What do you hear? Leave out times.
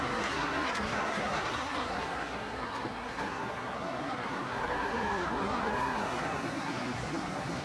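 City street traffic: buses, cars and trucks passing with engines running.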